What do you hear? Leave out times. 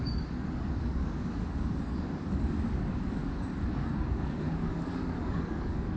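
Busy city street ambience: a steady low rumble of traffic.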